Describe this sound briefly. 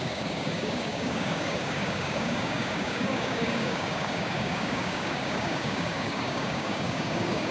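Fast-flowing floodwater from a swollen river rushing past, a steady roar of water.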